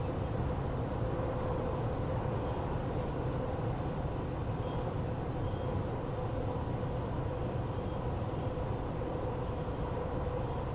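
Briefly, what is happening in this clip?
Metro Cammell EMU (MLR) electric train running at steady speed, heard inside the passenger carriage. Its ageing DC traction motors give it a steady, very bass-heavy rumble with a constant hum over it.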